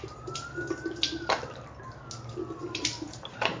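Squeeze-bottle saline nasal rinse: short hissing squirts and splashes of water, the loudest about one and a half seconds in. Behind them a faint siren wails slowly up and then down.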